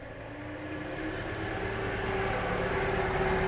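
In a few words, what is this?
forklift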